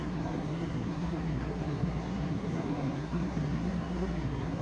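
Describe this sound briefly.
Steady low engine drone from the portable power unit that drives the hydraulic rescue tools and the fire engine idling beside it.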